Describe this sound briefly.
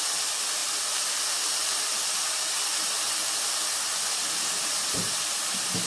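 Dried red chillies, onion and tomato sizzling as they fry in oil in a metal kadai, with a metal spoon clicking and scraping against the pan as they are stirred.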